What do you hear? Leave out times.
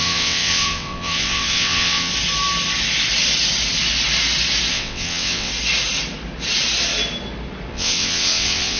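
Factory machinery at an induction heating station: repeated long bursts of loud hissing over a steady low hum.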